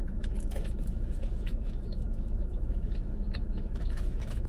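Steady hum and blowing of a car's air conditioning running in a parked car. Faint scattered clicks and crunches come from eating fries and handling the food container.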